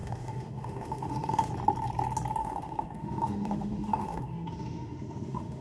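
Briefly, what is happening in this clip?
A thin stream of green juice pouring from a mesh strainer into a glass beer mug and splashing into the juice already in it, its tone rising slightly as the mug fills.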